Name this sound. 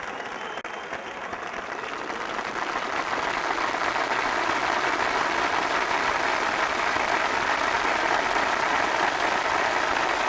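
applause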